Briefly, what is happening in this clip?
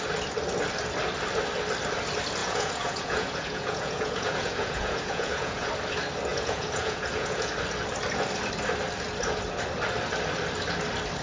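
Steady water ambience, an even watery wash with fine crackling all through, like underwater or aquarium sound.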